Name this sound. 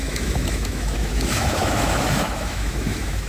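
wind and waves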